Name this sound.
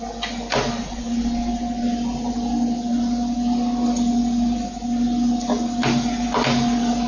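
computer mouse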